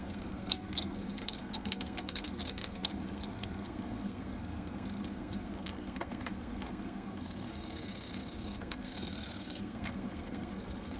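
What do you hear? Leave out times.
Scattered light clicks and rattles of hands handling small tools, wire terminals and parts on an open battery charger chassis.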